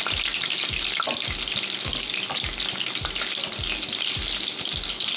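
Shrimp-filled corn tortilla tacos frying in hot oil in a stainless steel skillet: a steady sizzle with fine crackling.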